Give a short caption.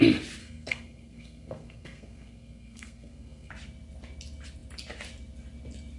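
Close-up eating sounds: chewing and mouth noises with scattered light clicks and scrapes of a fork and spoon on a paper plate.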